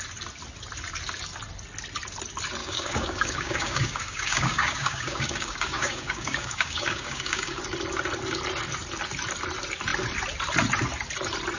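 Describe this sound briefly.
Hands washing vegetables in a plastic basin of water in a steel sink.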